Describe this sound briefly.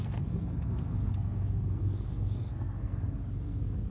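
A vehicle engine idling with a steady, even low hum.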